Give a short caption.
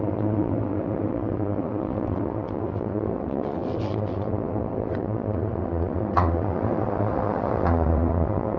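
Wheel balancing machine spinning a Citroën C3 wheel and tyre.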